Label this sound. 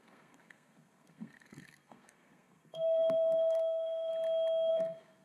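tone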